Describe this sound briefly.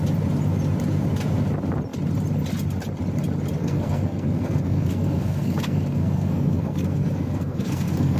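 Delivery truck's engine running steadily at cruising speed, a constant low drone under road and tyre noise, heard from inside the cab.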